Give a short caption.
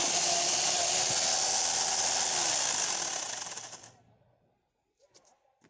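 Electric angle grinder fitted with an 11.5-inch chainsaw bar attachment, running and sawing through a log: a loud, steady, high-pitched whine with chain rattle.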